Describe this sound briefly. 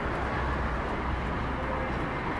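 Car driving with a window open: steady road and wind noise.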